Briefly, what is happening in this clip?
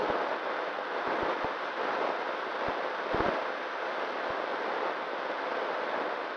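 Nano Talon FPV plane in flight, heard through its onboard camera: a steady rush of its electric motor and propeller mixed with wind on the microphone.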